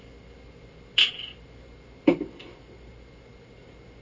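A short slurping sip from a freshly opened can of fruit-punch energy drink about a second in, followed by an appreciative hum ('mm').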